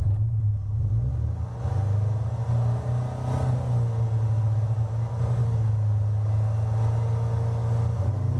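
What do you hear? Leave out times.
Caterham Seven race car's four-cylinder engine heard from the cockpit: held at steady revs on the grid.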